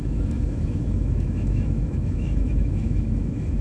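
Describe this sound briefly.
Steady low engine and tyre rumble of a car driving slowly on city streets, heard from inside the cabin.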